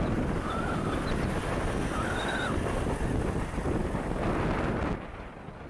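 Wind buffeting a helmet-mounted microphone while riding a TVS motorcycle at road speed, with the bike's engine and tyre noise underneath as a steady rumble. The sound drops and dies away near the end.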